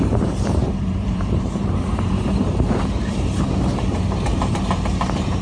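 A steady low engine hum, like a machine running at idle, with a few faint clicks.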